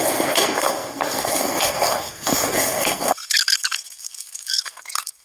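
Minced meat being kneaded by hand in a bowl, a wet squelching and crackling. About three and a half seconds in it cuts off abruptly and a few short high-pitched squeaks follow.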